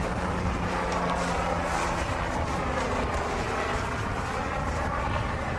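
A small fishing boat's engine running steadily while under way, with heavy wind buffeting the microphone.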